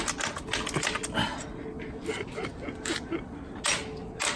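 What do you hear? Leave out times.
Hand hammer striking the metal of an old, dirt-caked engine to drive a stuck part out.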